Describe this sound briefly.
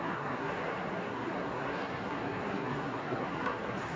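Steady factory-floor noise of a truck assembly line: a dense hum and hiss of machinery whose character changes abruptly several times.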